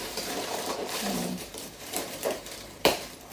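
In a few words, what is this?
plastic wrapping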